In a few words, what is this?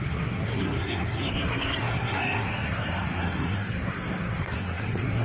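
bird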